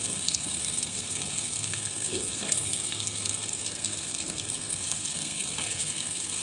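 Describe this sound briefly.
Egg-coated chicken shami kababs shallow-frying in hot oil in a non-stick pan.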